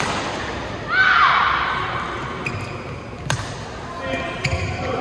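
Badminton rally in an indoor hall: a few sharp racket hits on the shuttlecock, about two seconds apart, with faint voices in the background.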